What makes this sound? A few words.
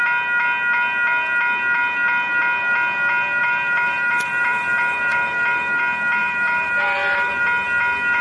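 crossing bell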